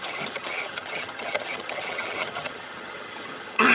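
Close rustling and handling noise with small knocks as someone moves against the microphone. It ends in a short, loud sound with a falling pitch near the end.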